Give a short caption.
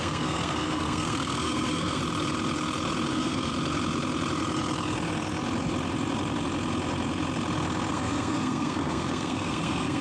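Diesel engine of a Mahindra EarthMaster SX backhoe loader running steadily while the backhoe digs.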